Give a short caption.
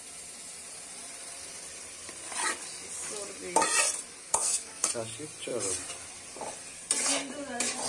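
Steel spatula scraping and knocking against a wok as chopped goat fat in spicy masala is stirred.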